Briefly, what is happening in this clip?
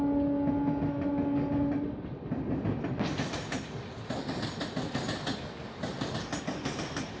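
WAP-5 electric locomotive sounding its horn in several blasts.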